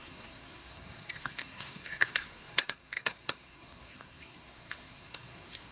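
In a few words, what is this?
cat kibble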